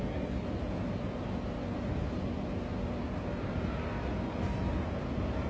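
Steady running rumble of a passenger train in motion, heard from inside the coach.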